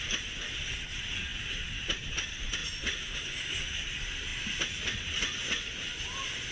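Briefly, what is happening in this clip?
Loaded coal hopper cars of a BNSF freight train rolling past, wheels clicking and knocking irregularly over the rails under a steady high hiss.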